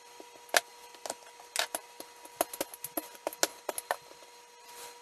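Light, irregular taps and clicks as pie dough is rolled and pressed out by hand on a floured stainless steel counter, over a faint steady whine.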